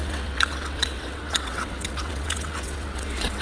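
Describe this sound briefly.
Close-miked eating: biting and chewing puri with mutton curry, full of irregular wet mouth clicks and smacks, over a steady low hum.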